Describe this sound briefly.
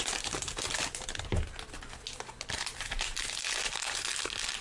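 Foil trading-card pack wrappers being torn open and crinkled by hand, in repeated spells of crackling with short pauses between.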